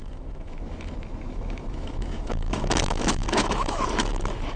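Road noise and engine rumble inside a moving car, then from about two and a half seconds in a burst of loud bangs, clattering and scraping from a nearby crash as a vehicle rolls over onto its side.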